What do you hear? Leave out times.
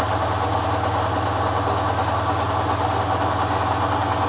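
Hoover Dynamic front-loading washing machine spinning: a steady low hum under a thin high motor whine that rises slowly and evenly as the drum gathers speed.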